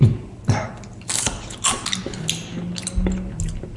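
Close-up crunching as a person chews a burnt, over-fried chip, crisp outside and soft inside. There is a handful of sharp crunches in the first two and a half seconds, then quieter chewing.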